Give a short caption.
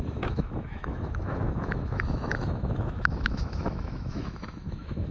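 Mountain bike riding over a rough dirt trail: tyre rumble and a constant run of rattling knocks from the bike over the ground, with wind buffeting the camera microphone.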